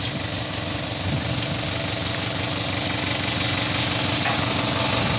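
Dump truck's engine idling steadily, growing slowly louder, with one light knock about two-thirds of the way through.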